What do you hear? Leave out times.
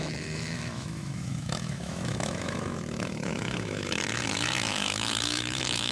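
Dirt bike engines revving hard and easing off again and again, rising and falling in pitch as motocross bikes ride the track and take the jumps.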